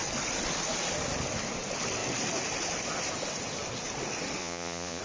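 River water splashing and churning around elephants wading in the shallows, over a steady rush of flowing water.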